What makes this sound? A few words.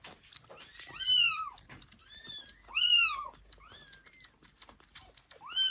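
kitten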